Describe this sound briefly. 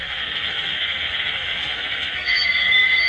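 HO-scale model train running along the track: a steady rushing noise with a wavering high squeal.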